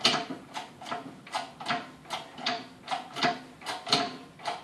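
Pump of a 50-ton hydraulic shop press clicking in a steady rhythm, about two or three strokes a second, as it builds pressure to swedge a Model A hub into a cast iron brake drum.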